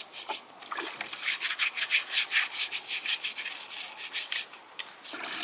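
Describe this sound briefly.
Wet laundry being handled in plastic basins: cloth rubbing and squelching, with water dripping and splashing.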